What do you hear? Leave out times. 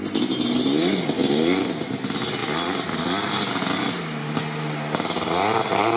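Suzuki LT500R Quadzilla's 500cc single-cylinder two-stroke engine with an FMF Fatty pipe, revving up and falling back again and again as the quad is ridden hard.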